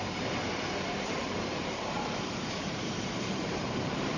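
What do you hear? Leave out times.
Veneer core builder machine running: a steady mechanical rumble and clatter from its conveyors and drives, with a few faint clicks.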